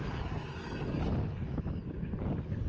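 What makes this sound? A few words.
helicopter, wind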